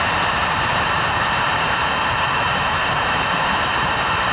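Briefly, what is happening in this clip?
Electric heat gun running steadily, its fan blowing with a high whine, as it shrinks heat-shrink wire connectors.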